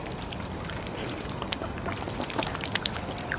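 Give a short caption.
Mallards quacking.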